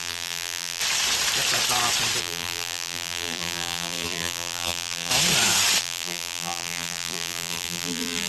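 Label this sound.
frying food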